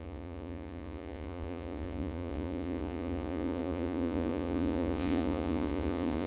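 A train running at the station platform: a steady machine hum over a low rumble that grows gradually louder.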